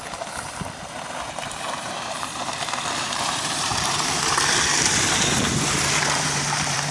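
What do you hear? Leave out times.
A 1994 Ford F150's 4.9-litre inline-six pickup drives past on gravel.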